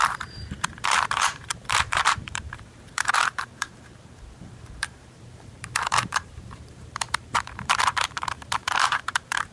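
A plastic 3x3x3 Rubik's Cube being turned by hand, its layers clicking and clacking in quick, irregular runs, with a pause of about two seconds near the middle.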